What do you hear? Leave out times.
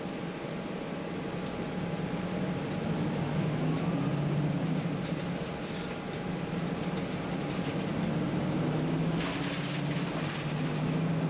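Nova Bus RTS transit bus's Detroit Diesel Series 50 engine and ZF automatic transmission, heard from inside the bus. It runs steadily with a thin whine.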